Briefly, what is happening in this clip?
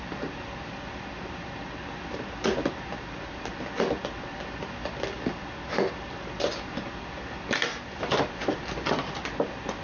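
Plastic-and-cardboard headphone packaging being opened and handled. The clear plastic tray gives scattered clicks and crackles.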